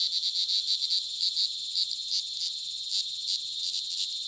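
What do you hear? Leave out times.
Cicadas calling: a loud, steady high-pitched buzz, overlaid several times by bursts of rapid pulsing that swell and fade.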